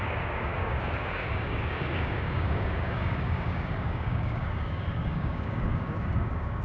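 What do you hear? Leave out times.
Airbus A350-900 airliner with Rolls-Royce Trent XWB engines coming in to land: a steady jet rush.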